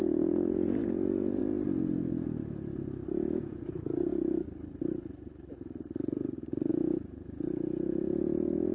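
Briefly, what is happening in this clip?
Four-stroke single-cylinder enduro dirt bike engine revving up and down as it climbs a rocky trail, heard close to the bike, with scattered sharp clicks and clatter.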